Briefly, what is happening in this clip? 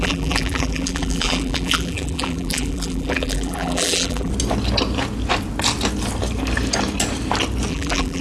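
Close-up eating sounds: chewing and slurping of ramen noodles, with many small clicks of chopsticks against bowls and plates.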